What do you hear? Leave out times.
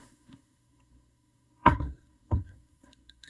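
Liqueur poured from a large glass swing-top jar into a small glass over ice cubes.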